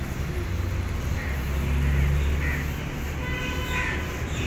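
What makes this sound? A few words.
animal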